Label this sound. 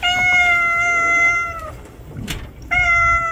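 cat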